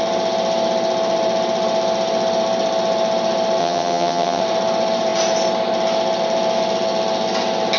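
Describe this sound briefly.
Film projector running steadily.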